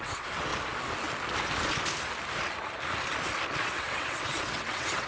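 Steady rush of wind and road noise in an open-top BMW convertible driving along with the roof down.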